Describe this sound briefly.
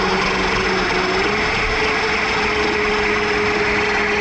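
2000-watt KIRBEBIKE electric hub motor whining steadily as it drives the propeller of an amphibious bike, over a steady hiss.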